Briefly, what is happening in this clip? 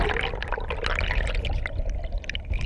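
Lake water gurgling and sloshing against a small action camera as it goes under the surface, with a few sharp knocks on the housing.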